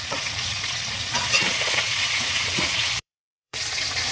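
River fish pieces sizzling in hot oil in a metal wok (karai), with a few faint clicks of a spatula as the fried pieces are lifted out. The sound drops out completely for about half a second a little after three seconds in.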